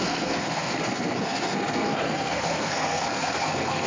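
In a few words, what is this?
car engine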